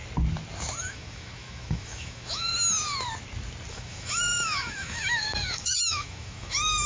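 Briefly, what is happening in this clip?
Ten-day-old kittens mewing faintly.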